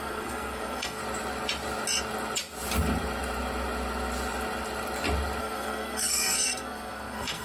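Automatic saw-sharpening top grinder running, its spinning grinding wheel truing the newly replaced carbide tips of a saw blade round, catching the high tips and missing the low ones. Sharp clicks from the machine's indexing come several times, with a short hiss about six seconds in.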